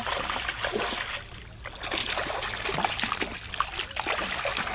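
A hooked fish thrashing at the water's surface close to shore, a run of irregular splashes that starts suddenly, as it is brought to a landing net.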